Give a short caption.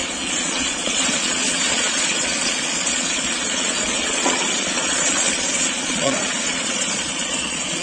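Chicken pieces deep-frying in hot oil in a cast-iron kazan over a wood fire: a steady, loud sizzle, with a few dull knocks along the way.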